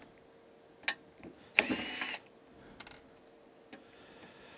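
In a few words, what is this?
cordless drill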